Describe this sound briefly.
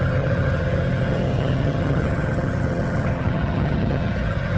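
Small motorized-bicycle kit engine running steadily at cruising speed, holding an even pitch, with wind and road rush over it.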